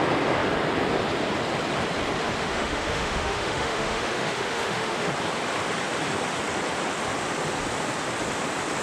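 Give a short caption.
Steady rush of a shallow mountain river running fast over stones.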